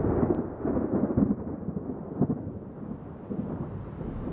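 Thunder rumbling and rolling, loudest in the first second and a half with a further surge a little later, then dying away.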